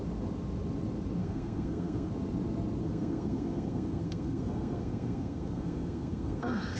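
Steady low rumble inside a stationary car's cabin, with a faint tick about four seconds in and a brief breathy vocal sound near the end.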